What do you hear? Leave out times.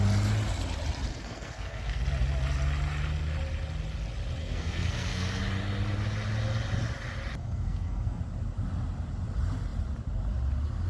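Engines of classic cars running and revving, several in turn, their pitch rising and falling as each pulls away or passes.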